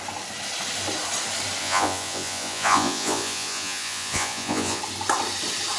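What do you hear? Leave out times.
Lentils and potato frying in hot oil in a stainless-steel kadai, sizzling steadily while a steel ladle stirs them, scraping and giving a few sharp clinks against the pan.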